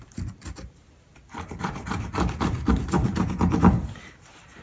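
Pencil scratching across a wooden subfloor as it traces around a round drain fitting, faint at first, then a steady run of rubbing strokes from about one and a half seconds in for a few seconds.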